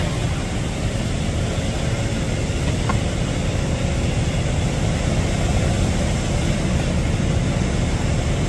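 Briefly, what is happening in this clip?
Chainsaw cutting into a large maple trunk.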